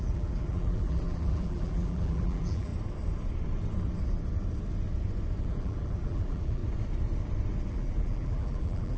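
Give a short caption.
Sleeper bus driving, heard from inside the passenger cabin: a steady low rumble of engine and road noise with a faint hum, no sudden events.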